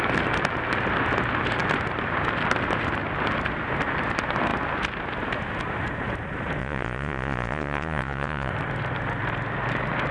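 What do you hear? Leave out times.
Yamaha TDM parallel-twin motorcycle engine running under way on the road, its low note rising and falling a few times with throttle and speed, under heavy wind rush over the camera microphone.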